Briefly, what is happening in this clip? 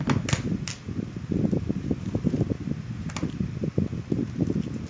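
A steady low rumble with about six sharp clicks and taps over it.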